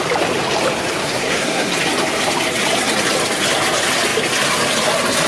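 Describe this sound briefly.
Steady splashing of running water.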